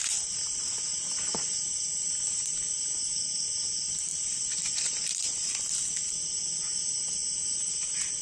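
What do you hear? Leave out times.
Steady night chorus of crickets and other insects, with scattered sharp snaps and cracks of dry bamboo and kindling.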